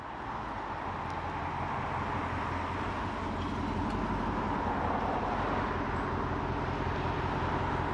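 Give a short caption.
American V8 car engines revving and pulling away.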